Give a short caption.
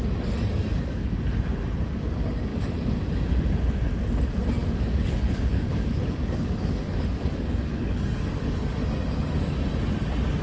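Freight train of tank cars and covered hopper cars rolling steadily past close by: a continuous low rumble of steel wheels on the rails, with occasional clicks.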